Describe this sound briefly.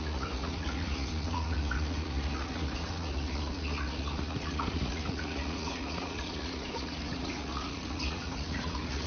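Aquarium water trickling and dripping steadily, with small ticks of drips and a steady low hum underneath.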